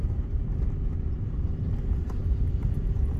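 Steady low rumble of a car's engine and tyres on a rough road whose old asphalt has been torn up.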